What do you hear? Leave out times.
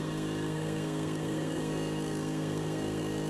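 Mitsubishi TL261 26cc two-stroke brush cutter engine being test-run.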